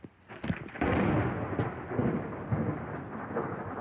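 Thunder from a lightning strike about one and a half kilometres away: a sudden loud crack about a second in, then a long rumble that surges several times.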